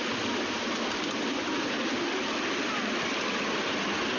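Miniature railway train running along the track, heard from aboard: a steady rolling rumble of small wheels on the rails.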